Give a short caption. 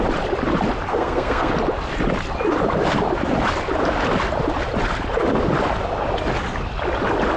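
River water splashing and sloshing in irregular bursts, over a steady rumble of wind on the microphone.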